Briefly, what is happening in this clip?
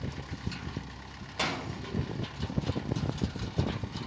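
Truck engine running slowly under a steady hum, with irregular clanks and knocks from a steel bale elevator as it picks up and lifts small square hay bales.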